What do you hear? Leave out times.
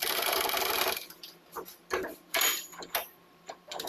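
Setting up a Nardini Mascote lathe's tool post: scattered metal clicks and knocks, with two stretches of rattling mechanical whirring from the lathe's hand-worked mechanism.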